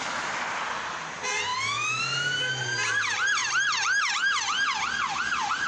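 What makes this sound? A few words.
siren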